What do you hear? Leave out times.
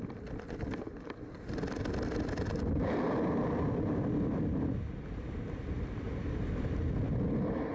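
Wind buffeting the camera's microphone during parachute canopy flight: a loud, low rushing that swells and eases, with brief lulls a few times.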